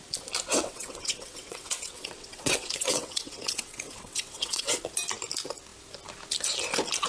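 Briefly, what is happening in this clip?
Chopsticks clicking and tapping against a ceramic bowl while picking apart a braised crucian carp in sauce.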